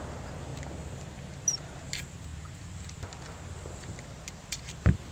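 Phone handling noise: small clicks and rustles over a low steady rumble, with one sharp thump about five seconds in.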